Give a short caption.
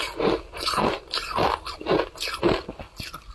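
Someone chewing a mouthful of matcha-topped shaved ice.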